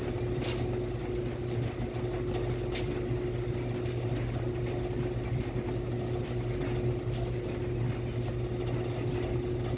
Sound effects > Objects / House appliances
MACHAppl-Samsung Galaxy Smartphone, CU Dryer, Running Nicholas Judy TDC
A dryer running.
Phone-recording, machine, dryer, run